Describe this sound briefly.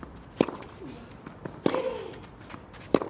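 Tennis rally.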